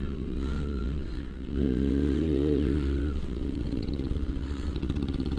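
Kawasaki Z900's inline-four engine running at low speed, with a brief rev about two seconds in that rises and then falls in pitch.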